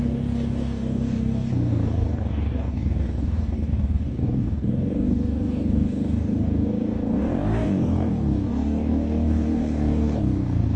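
Kawasaki KFX 700 ATV's V-twin engine running under changing throttle. Its pitch drops about one and a half seconds in, then it revs up and back down sharply about two-thirds of the way through.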